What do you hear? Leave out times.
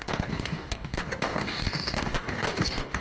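Fireworks display: a rapid, continuous run of shell bursts, bangs and crackling, with hissing and short high rising whistles scattered through it.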